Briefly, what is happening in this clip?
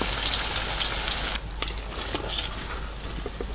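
Hot oil in a metal wok sizzling hard as thin batter is poured in, with scattered crackles.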